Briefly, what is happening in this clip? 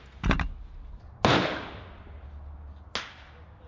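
Gunshots on a shooting range: about seven sharp reports at uneven spacing, each trailing off in an echo.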